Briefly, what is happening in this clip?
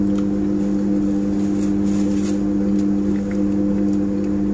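A steady mechanical hum holding a few fixed low pitches, with a few faint rustles over it.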